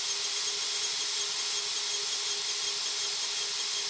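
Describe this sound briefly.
Cordless drill used as a starter, spinning a Briggs & Stratton lawnmower engine over with a steady high whine; the engine does not catch.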